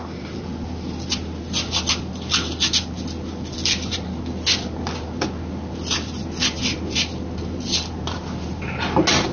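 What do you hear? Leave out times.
Chef's knife slicing chili peppers on a wooden cutting board.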